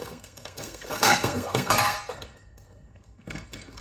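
Metal cookware and lids clattering and clinking as they are handled and moved about, loudest about one to two seconds in, then a couple of light knocks near the end.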